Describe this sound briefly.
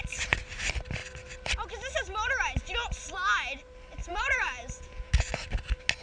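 Children whooping and shrieking in high, rising-and-falling calls while riding a zip-line chair. Under them runs a steady whine from the trolley wheels running along the cable, with wind rumbling on the microphone and a few sharp knocks.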